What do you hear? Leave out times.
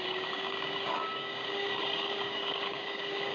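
Electric hand mixer running, its beaters whipping a still-thin mix of instant coffee, sugar and hot water in a glass bowl.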